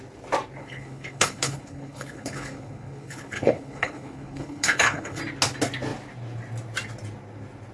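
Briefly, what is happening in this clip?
Eggs being cracked one after another on the rim of a plastic mixing bowl and handled over a ceramic plate: a series of separate sharp taps and clicks.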